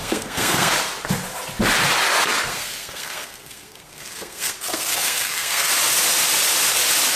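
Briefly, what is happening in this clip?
Clear plastic bag around a newly unboxed pressure canner crinkling and rustling as it is lifted out of a cardboard box, in uneven bursts.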